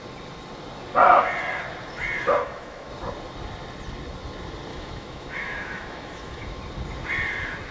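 Roe deer barking, the alarm call hunters call "Schrecken": a loud hoarse bark about a second in and a shorter one just after, then two fainter barks later on.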